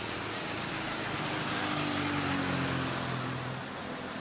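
A motor vehicle driving past on the road: its engine hum and tyre noise swell about one and a half seconds in, then fade near the end.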